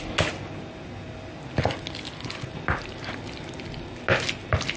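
Small wooden pestle pressing and knocking into a bowl of boiled, mashed garden eggs and pepper: seven or so short knocks at uneven intervals, with quiet in between.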